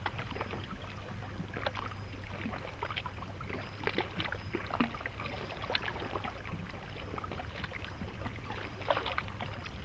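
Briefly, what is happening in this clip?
Lake water lapping faintly.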